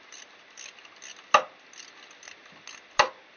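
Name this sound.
ratchet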